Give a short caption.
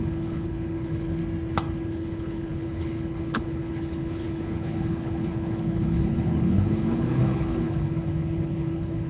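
A steady electrical or appliance hum with a low rumble beneath, and a few faint taps and soft handling sounds of hands kneading dough and patting flour onto a wooden board.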